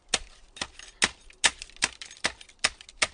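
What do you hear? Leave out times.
Cold Steel South Africa kukri machete chopping through a branch laid across a wooden chopping block.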